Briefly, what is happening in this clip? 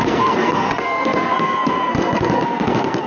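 Aerial fireworks going off in a rapid, irregular run of cracks and bangs.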